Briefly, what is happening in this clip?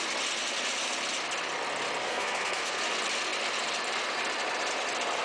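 Vermeer BC1000 brush chipper's engine running loud and steady.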